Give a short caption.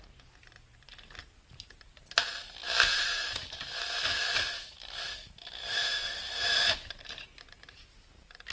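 Makita electric drill with a socket in its chuck running bolts down into an automatic transmission case. It goes in four short runs of motor whine.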